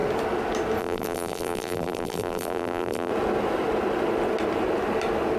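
Spatula scraping and tapping in a frying pan as a cooked egg fritter is lifted out and set on a plate: a scatter of light clicks and scrapes, busiest from about one to two and a half seconds in, over a faint steady hum.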